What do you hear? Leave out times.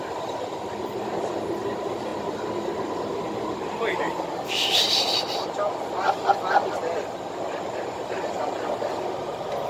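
Cabin noise of a Kawasaki Heavy Industries C151 MRT train running between stations: a steady rumble from the wheels and running gear, with voices breaking in now and then.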